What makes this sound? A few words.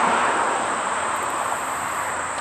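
locomotive horn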